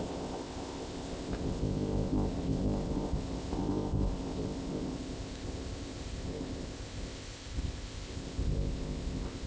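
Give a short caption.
Thunder rolling over steady rain.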